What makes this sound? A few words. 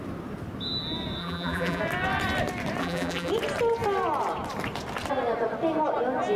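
referee whistle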